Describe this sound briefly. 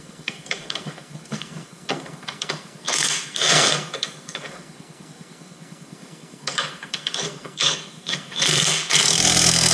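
Impact wrench tightening the lower control arm's mounting bolts and nuts: a string of short hammering blips.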